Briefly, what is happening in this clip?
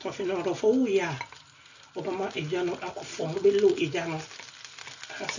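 A person talking over margarine melting in a nonstick pan, with a soft sizzle and the scrape of a wooden spatula stirring it.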